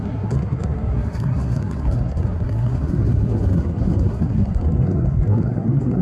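Steady low rumble of wind buffeting the microphone, with water lapping against a plastic fishing kayak's hull as it moves across choppy water.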